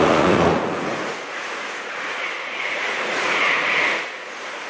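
GWR Hitachi Intercity Express Train passing the platform at speed, close by: a loud rush of wheels on rail and air. It is loudest as the front arrives, swells again about three to four seconds in, then eases.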